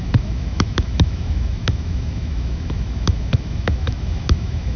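Typing on an iPad's on-screen keyboard: about a dozen sharp, irregularly spaced taps, with a low steady hum beneath.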